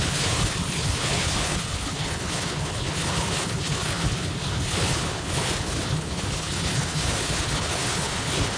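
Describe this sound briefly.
Torrential rain hitting a car's roof and windshield, heard from inside the moving car, with a low rumble of tyres on the water-covered road underneath.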